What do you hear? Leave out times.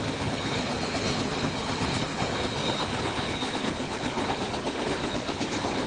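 Harz narrow-gauge steam train's coaches running over the rails, heard from an open coach end platform: a steady rumble with the clickety-clack of wheels over rail joints.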